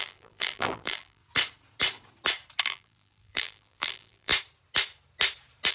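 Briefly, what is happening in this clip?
Hand hammer forging a red-hot knife blade on a steel post anvil.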